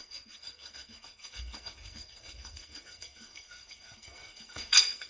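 Pipe slice being turned round copper pipe: the cutting wheel scraping round the pipe in a faint, rapid rasping. A sharp click about four and a half seconds in.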